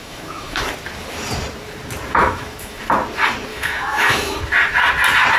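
Chef's knife slicing through a chorizo sausage, the blade knocking softly on a plastic cutting board with each cut: a string of about ten quiet knocks, quickening towards the end.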